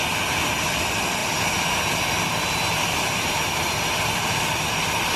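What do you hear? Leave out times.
Steady high whine and rushing noise of an Airbus A321 jet airliner close by.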